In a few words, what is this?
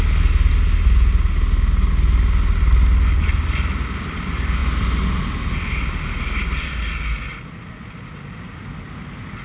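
paramotor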